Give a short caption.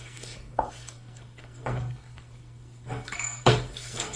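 Chopsticks and dishes clinking and tapping while ramyun noodles are eaten: a scattered string of short clicks and knocks.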